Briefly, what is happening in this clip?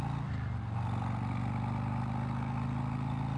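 Harley-Davidson Street Glide Special's Milwaukee-Eight 114 V-twin running steadily under way on the road.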